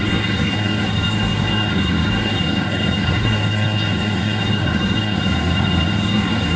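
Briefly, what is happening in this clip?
Steady drone of an aircraft's engine, heard from on board, with several high steady whining tones over a heavy low rumble.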